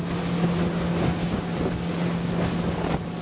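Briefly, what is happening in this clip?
Small motorboat's engine running steadily at cruising speed, a constant low drone, with wind buffeting the microphone and the rush of water past the hull.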